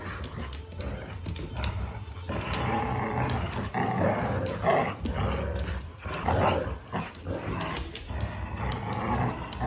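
Two dogs growling in play, in uneven rough bursts, as they tug against each other on a knotted rope toy.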